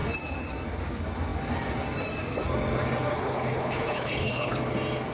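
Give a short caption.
Electric band saw running, its blade slicing a whole hilsa fish into steaks.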